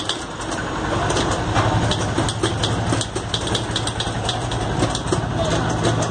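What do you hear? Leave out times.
Godrej Prima manual typewriter being typed on: a dense, irregular run of key strikes clacking against the platen.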